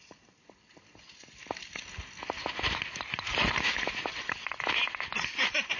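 Mountain bike rattling and clattering as it rides fast down a rough dirt trail, with tyre noise over the ground. It starts as sparse ticks, and about one and a half seconds in it builds into a dense, loud clatter.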